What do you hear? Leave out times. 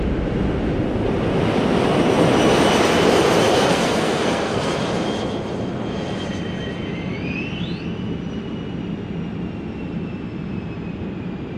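An aircraft passing over.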